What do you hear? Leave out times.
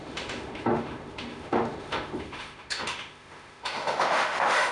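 Letterpress printing with wood type on an FTC press.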